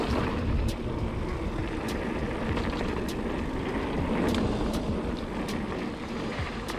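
Mountain bike riding down dirt singletrack: a steady rumble of tyres on the trail and wind on the microphone, with scattered sharp clicks and rattles from the bike over bumps.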